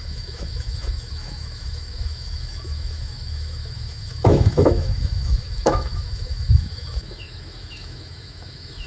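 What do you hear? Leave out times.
Insects calling steadily in high, unbroken tones over a low hum, broken by a few sharp knocks.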